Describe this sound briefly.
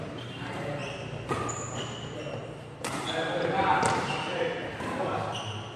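Badminton doubles rally echoing in a large hall.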